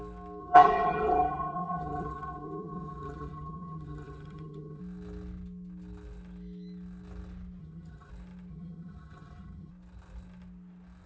Rte de Roubaix, Lecelles, France - Lecelles - église
Lecelles (Nord)
église - Volée automatisée - Cloche aigüe